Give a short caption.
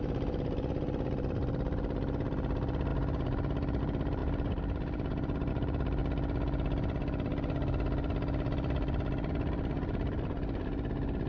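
Small fishing boat's inboard engine running steadily while the boat is under way, an even, unchanging drone.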